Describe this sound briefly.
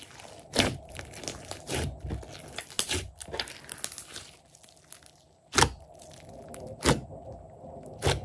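Hands squeezing, pressing and pulling apart a large mass of clear slime mixed with makeup and clay, giving wet squishing with many irregular sharp pops and crackles.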